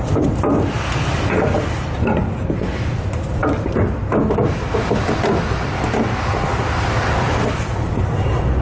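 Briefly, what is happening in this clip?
A Firestone air helper spring and its steel lower bracket being worked by hand into the upper bracket under a pickup's rear axle: irregular knocks, clunks and rubbing as rubber and metal bump and scrape into place, over a steady low background hum.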